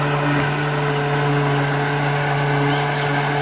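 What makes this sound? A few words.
RC boat motor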